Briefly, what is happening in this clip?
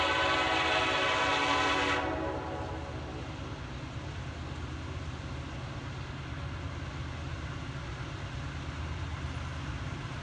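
Norfolk Southern 1067, an EMD SD70ACe diesel locomotive in Reading heritage paint, sounding its multi-chime air horn as it approaches a crossing.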